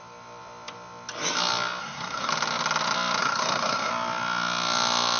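Carrier heat pump outdoor unit: its reversing valve switches over at the end of the defrost cycle. It starts suddenly with a loud whoosh of refrigerant that lasts about four seconds and cuts off abruptly, over the steady hum of the running compressor. This is normal defrost-cycle operation.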